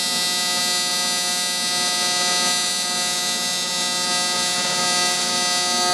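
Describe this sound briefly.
AC TIG welding arc on a cast-aluminium Polaris jet ski engine intake: a steady, even buzz pitched by the machine's 175 Hz AC frequency.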